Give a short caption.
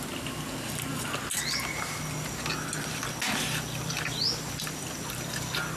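Eating sounds: chewing and crunching with sharp clicks scattered throughout, alongside short rising bird chirps now and then.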